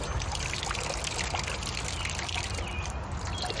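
Water running steadily from the spout of a hand-operated water pump and splashing down.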